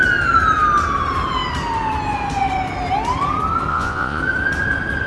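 Emergency vehicle siren wailing over city street noise: one slow tone falls steadily for about three and a half seconds, sweeps quickly back up, then begins to fall again.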